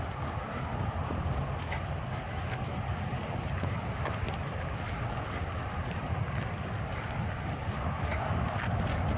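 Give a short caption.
Steady wind rushing over a phone microphone carried along on a moving bicycle.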